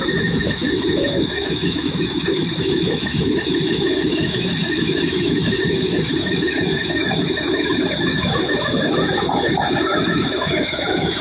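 A fire engine running, heard as a steady rumbling hiss with faint ticking about twice a second.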